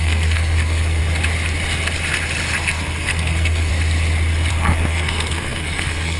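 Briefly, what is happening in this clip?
Churning wake water rushing and splashing around a surfski's hull as it rides a dredge's wake, over a steady low drone.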